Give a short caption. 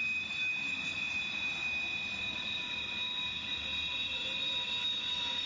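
A coal train's gondola cars rolling past, their wheels squealing in several steady high-pitched tones that slowly drift in pitch over a low rolling rumble.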